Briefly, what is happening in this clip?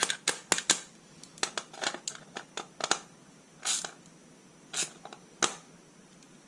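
Hand-fitting a lock nut on the rear-light bolt of a Solex moped's rear mudguard.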